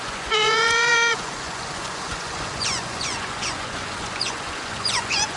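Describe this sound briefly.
Otters calling with a series of high-pitched squeaks and short falling chirps.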